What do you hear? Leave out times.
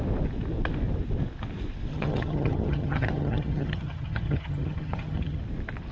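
Wind buffeting a helmet-mounted camera's microphone as a mountain bike rides a dirt trail, with frequent sharp clicks and rattles from the bike and helmet over the rough ground.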